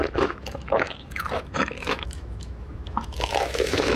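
Crisp crunching bites and chewing of a Korean potato corn dog, its fried potato-cube crust cracking between the teeth. The crunches come thick for about two seconds, ease off briefly, then start again near the end.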